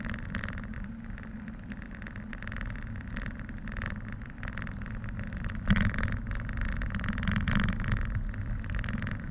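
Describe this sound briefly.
Riding noise of a bicycle on a cracked asphalt path: wind rushing over the microphone and the hum of the tyres, with a few sharp knocks and rattles from bumps.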